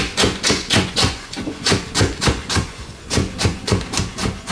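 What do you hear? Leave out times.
Kitchen knife chopping spring onions on a wooden chopping board.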